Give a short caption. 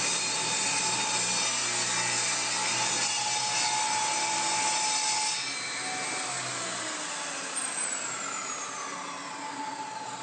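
Contractor table saw running.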